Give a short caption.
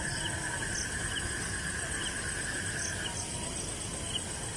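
Insects chirping.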